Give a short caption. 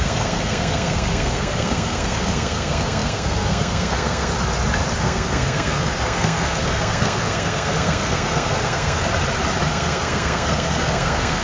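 Steady rushing of flowing water from a garden stream and waterfall.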